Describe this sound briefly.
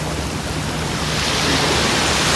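Small waves breaking and washing up a sandy beach.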